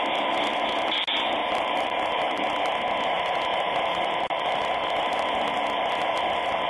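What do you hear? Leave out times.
Lenz V36 model diesel locomotive running slowly along the track with a lit coach: a steady whirring hiss with a faint even hum.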